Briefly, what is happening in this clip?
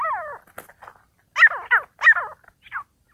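Grey francolins calling: a long run of short, sharp call notes in uneven clusters, some loud, the territorial challenge exchanged between a caged decoy and a wild bird.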